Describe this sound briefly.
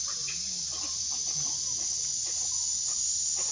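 Steady, high-pitched insect chorus from the surrounding forest, with faint scattered short calls and clicks beneath it.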